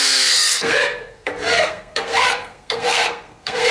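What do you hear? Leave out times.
Angle grinder grinding a steel block clamped in a vise.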